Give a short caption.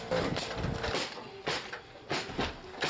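Pneumatic roofing nailer firing nails through asphalt shingles: about a dozen sharp shots at irregular intervals.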